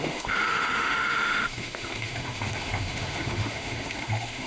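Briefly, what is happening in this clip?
Scuba diver breathing through a regulator underwater. Loud gurgling surges of exhaled bubbles alternate with a shorter hissing inhale, about three breaths in all.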